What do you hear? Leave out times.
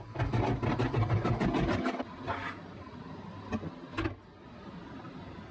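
Kitchen knife chopping on a cutting board.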